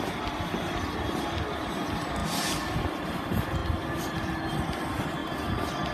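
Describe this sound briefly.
Trains standing at the station with their engines running: a steady hum with several held tones that drift slightly in pitch, and a few short knocks.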